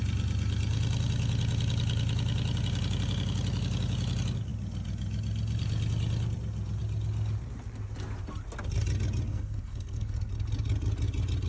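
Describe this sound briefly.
Off-road 4x4's engine running at low revs under changing throttle as the truck works along the trail.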